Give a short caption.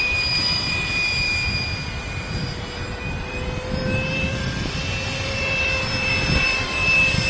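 Electric ducted fan of a radio-controlled Harrier model jet in flight: a steady high whine with overtones.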